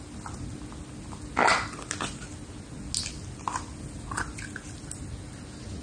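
Plastic screw lid of a butter slime jar twisted open. It comes loose with a sharp click about one and a half seconds in, followed by several softer clicks and crackles as the open jar is handled.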